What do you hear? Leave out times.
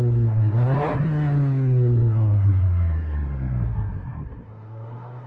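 Mercedes-Benz W204 C250 CGI's turbocharged 1.8-litre four-cylinder, breathing through an aftermarket MEC Design exhaust, is revved again and again at standstill, each blip rising and falling, with sharp cracks near the tops of the revs.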